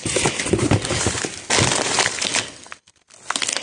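Plastic food packets and wrappers crinkling and rustling as hands rummage through a box. The rustling stops for a moment about three seconds in.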